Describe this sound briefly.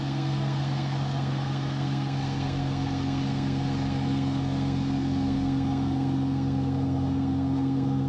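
Aerobatic plane's piston engine and propeller heard from inside the cockpit, running steadily at high power.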